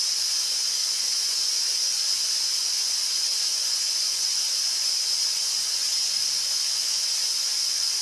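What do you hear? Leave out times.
Steady static hiss, high-pitched and unchanging in level.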